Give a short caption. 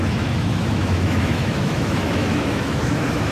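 AŽD 71 level-crossing warning with its classic bell ringing in steady repeated strokes, while an approaching freight train grows louder.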